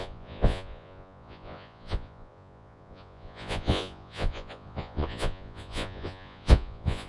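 Footsteps in snow: two sharp crunches near the start, then a run of quick, irregular crunching steps from about halfway in, the loudest near the end.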